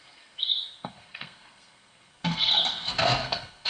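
A plastic measuring jug and metal kitchenware being handled and set down on a counter: a few knocks, then a louder patch of clatter near the end. Short, high, chirp-like squeaks come with the handling.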